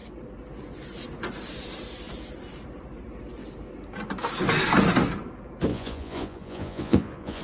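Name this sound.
hay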